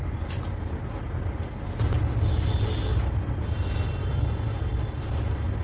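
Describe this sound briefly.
A person eating luchi with mutton curry by hand, with faint clicks of chewing and lip smacks over a low steady rumble.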